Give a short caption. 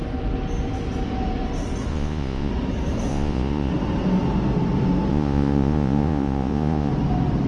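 Milan Metro Line 2 train pulling into an underground station: a loud rumble of wheels and traction motors, with a whine that slides down in pitch as the train brakes.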